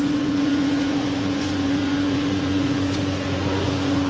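Steady machine hum with one constant tone over a low rumble.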